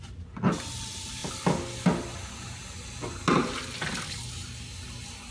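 Kitchen faucet running into a stainless steel sink, water splashing over a glass bowl being rinsed; the flow starts under a second in. Four knocks of dishes against each other or the sink, the loudest about three and a half seconds in.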